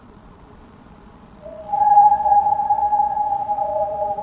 South Lanarkshire, UK - Swinging tube
Recorded with H4N and stereo microphone (Audio-technica, AT822) at the Hamilton Mausoleum, the longest lasting echo for a man-made structure (Perhaps, just in Scotland?).